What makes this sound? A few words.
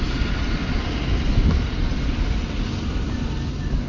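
wind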